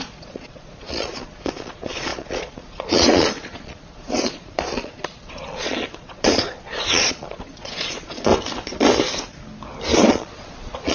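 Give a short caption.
Close-miked eating sounds: slurping and chewing spicy tteokbokki rice cakes in sauce. A steady run of short mouth noises.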